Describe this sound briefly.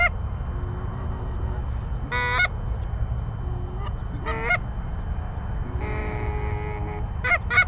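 Canada geese honking.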